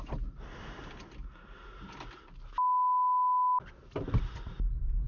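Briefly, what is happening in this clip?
Clicks and knocks from a car door and cabin being handled.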